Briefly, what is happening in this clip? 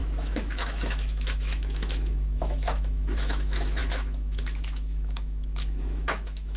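Packaging being handled: a cardboard box, a hard zip case and small plastic accessory bags rustling and crinkling, with scattered clicks and taps, over a steady low hum.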